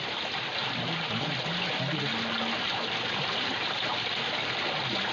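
Water of a small stream running steadily over rocks, a continuous trickling rush.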